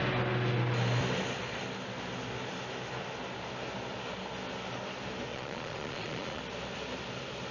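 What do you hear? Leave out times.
An approaching aircraft's engines, loud.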